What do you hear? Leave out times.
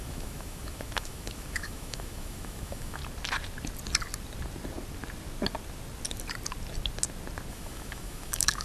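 Licking and sucking on a red lollipop, close-miked on a mini microphone at the lips: irregular wet mouth clicks and smacks, with a few louder pops.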